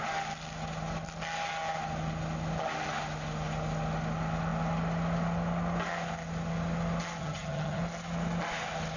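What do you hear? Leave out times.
Tractor-driven shredder cum pulverizer running steadily as coconut fronds are fed in, with crackling as the fronds are chopped.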